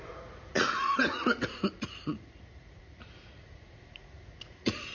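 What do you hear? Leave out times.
A man coughing.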